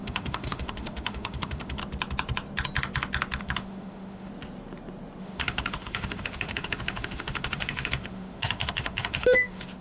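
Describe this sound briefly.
Anne Pro 2 60% mechanical keyboard with NovelKey Cream linear switches, lubed with Krytox 205g0, being typed on over a deskmat.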